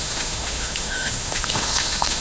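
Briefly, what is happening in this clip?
Yorkshire terrier mother licking and working at her newborn puppy's birth sac: faint scattered wet clicks.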